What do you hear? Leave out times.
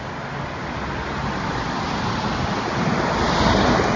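Road traffic noise, with a car passing close by.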